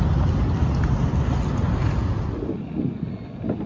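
Wind rumbling on a small action-camera microphone over open water, a steady low noise that eases off about three seconds in.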